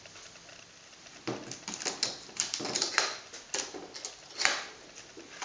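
Aluminium carry case being handled: a run of sharp clicks and rattles as its metal clasps are unlatched and the lid is lifted, starting about a second in, with the loudest snap about four seconds in.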